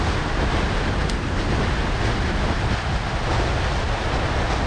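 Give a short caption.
Wind rushing over the microphone of a GoPro Hero8 on a moving bicycle, a steady low rumble.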